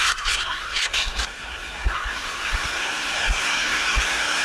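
Small waves washing up on a sandy beach with a background of distant crowd voices and children's shouts. In the first second and a half, a few sharp knocks and rubs come from the action-camera housing being handled.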